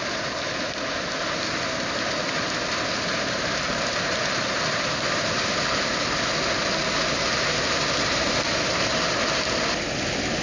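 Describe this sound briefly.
Combine harvester running under load while cutting and threshing sunflowers: a steady engine and machinery noise that grows gradually louder as the combine comes closer.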